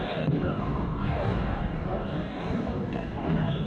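Badminton rackets hitting the shuttlecock, with one sharp hit about half a second in. Voices echo through a large gym around the strokes.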